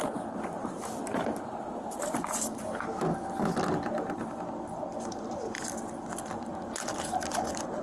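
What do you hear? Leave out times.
Handling noise of a search: scattered clicks and knocks from a plastic tackle box and rustling of small plastic bags in gloved hands, over a steady outdoor background.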